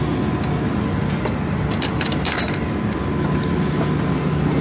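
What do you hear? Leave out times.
Semi truck's diesel engine idling steadily.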